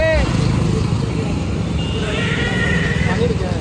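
Steady low rumble of road traffic, with a loaded truck and cars going past close by.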